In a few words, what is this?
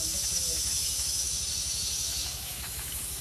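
garden hose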